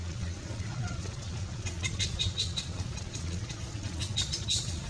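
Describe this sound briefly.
An animal's high-pitched chirping calls.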